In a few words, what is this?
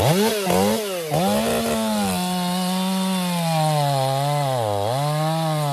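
chainsaw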